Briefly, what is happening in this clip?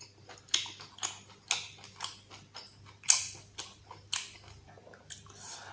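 A man chewing and smacking his lips while eating mutton curry and rice by hand.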